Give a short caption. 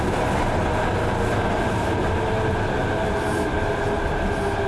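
Osaka Subway 66 series train with a Mitsubishi IGBT-VVVF inverter running: the traction motor and inverter whine falls slowly in pitch as the train slows, over steady wheel-and-rail rumble.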